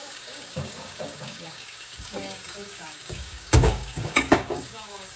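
Pork chops frying in a skillet, a steady low sizzle. Near the end come two loud, heavy thumps a couple of seconds apart, with sharp rattling clicks between them.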